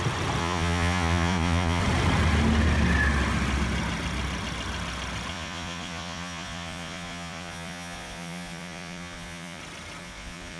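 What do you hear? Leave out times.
Suzuki M15A 1.5-litre four-cylinder petrol engine in a Suzuki Ignis idling steadily, being run to show the condition of the used engine.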